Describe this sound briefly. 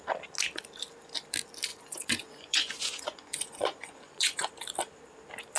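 Close-miked chewing of chicken leg and curried rice eaten by hand.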